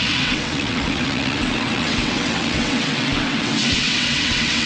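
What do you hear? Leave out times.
Cooper sawmill machinery running: the cutup system's saw arbors and chain conveyors give a steady low hum and clatter.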